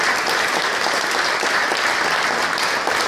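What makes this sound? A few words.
applause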